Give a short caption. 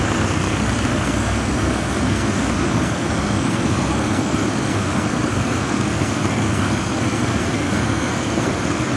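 Water pouring over a low concrete weir, a steady, even rushing.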